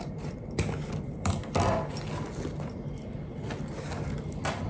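Scissors snipping wired fabric ribbon, with the rustle of the ribbon being handled: a few short, sharp snips and clicks, the loudest about two seconds in.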